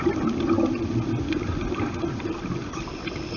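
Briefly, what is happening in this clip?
Scuba diver breathing through a regulator underwater.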